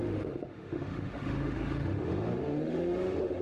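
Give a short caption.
Dodge Neon SRT-4's turbocharged 2.4-litre four-cylinder running through its stock exhaust, with a few sharp backfiring pops.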